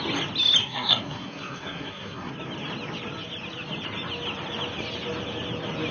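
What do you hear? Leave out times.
A large flock of young chicks peeping and chattering constantly.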